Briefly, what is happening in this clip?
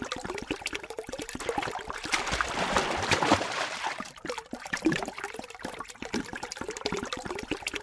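Thin stream of water trickling from a kitchen faucet into the sink, with small irregular splashes and taps as a cat paws at the falling water.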